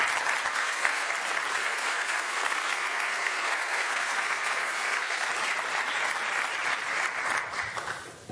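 Audience applauding as a talk ends, a dense clapping that starts right away and dies out near the end, followed by a couple of light knocks.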